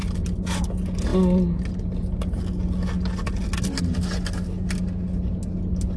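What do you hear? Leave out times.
Steady low hum of a car's cabin with the engine running, under repeated crisp crackles as flaky fried pie crust is bitten and chewed and the cardboard pie sleeves are handled.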